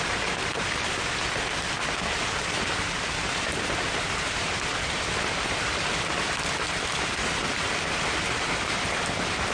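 Rain falling: an even hiss scattered with many small drop ticks.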